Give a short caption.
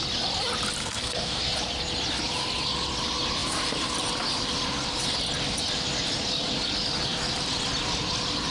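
Light trickling and sloshing of river water around a fish release bag dipped at the water's edge, over a steady outdoor hiss.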